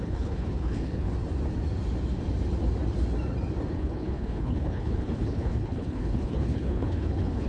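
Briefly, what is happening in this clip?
Covered hopper cars of a CN freight train rolling steadily past at close range, steel wheels running on the rails with no let-up.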